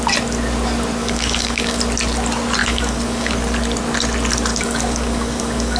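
Thick seasoning sauce poured from a glass bowl over mackerel and vegetables in a frying pan, with soft wet splatting and scattered light clicks and scrapes as a spoon works the sauce out of the bowl.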